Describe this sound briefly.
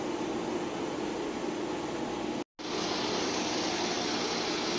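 Steady running noise of feed-mill machinery, a constant even din with a low droning hum.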